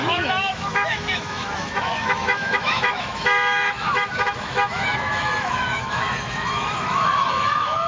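Car horns honking in short toots, with one longer blast about three seconds in, over people shouting and cheering as parade vehicles drive past.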